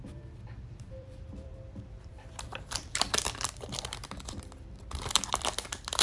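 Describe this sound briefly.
A foil trading-card pack wrapper being torn open by hand. After a nearly quiet start come scattered crackles.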